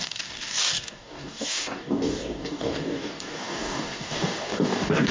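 Hands working a split-bamboo uchiwa fan: light rustling and scraping of paper against the fanned-out bamboo ribs, then two sharp clicks close together near the end.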